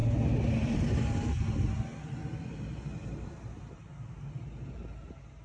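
Classic muscle car's exhaust rumbling loudly as it drives past, then dropping away abruptly about two seconds in and fading as it moves off, leaving a low traffic rumble.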